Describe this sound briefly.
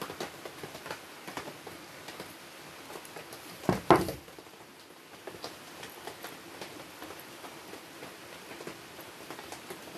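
Small scattered clicks and taps of wires and a plastic switch plate being handled and fitted by hand, over a steady background hiss.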